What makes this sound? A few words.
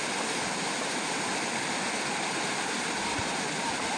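ambient noise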